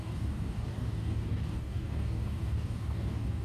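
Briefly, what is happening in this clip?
Bus engine and road noise heard from inside the cab while driving: a steady low rumble with a faint, steady high whine.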